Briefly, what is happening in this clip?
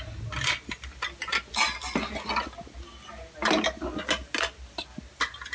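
Toy pots, bowls and plastic dishes clinking and clattering irregularly as a child handles them.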